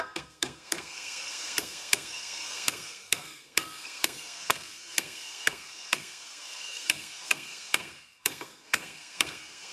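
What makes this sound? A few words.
hammer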